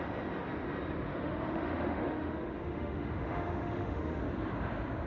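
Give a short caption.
Heavy wide-body jet airliner taking off and climbing out.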